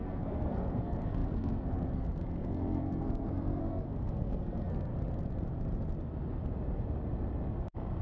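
Dirt bike being ridden at a steady pace: the engine runs under a heavy low rumble of riding noise, its pitch drifting slightly. The sound cuts out for an instant about seven and a half seconds in.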